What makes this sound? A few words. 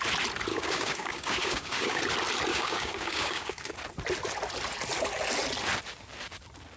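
water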